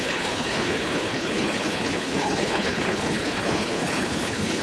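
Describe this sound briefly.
Freight cars of a passing CSX manifest train rolling by: a steady rumble of steel wheels on rail.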